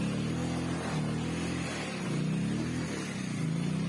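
Motorcycle engine revving in about four surges, each rising in pitch and dropping back, as the bike is worked slowly over rocky, rutted mud with the rider's foot down.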